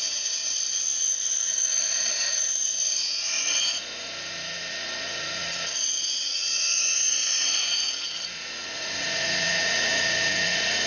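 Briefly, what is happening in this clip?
Bench grinder running, its abrasive wheel grinding a flattened steel rebar blank down to shape: a steady motor hum under a loud high hiss of steel on the stone.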